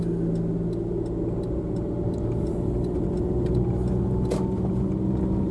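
A car's engine and road noise heard from inside the cabin. It grows louder as the car picks up speed at the start, then runs steadily.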